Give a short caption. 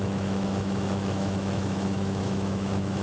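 Ski plane's propeller engine running at a constant pitch: a steady, unchanging low drone.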